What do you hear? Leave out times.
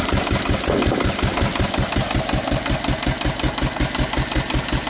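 Lister D single-cylinder stationary engine running steadily with an even firing beat while belt-driving a Honda E1500 generator.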